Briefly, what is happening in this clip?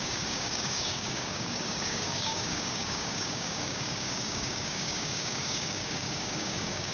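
Steady outdoor ambience.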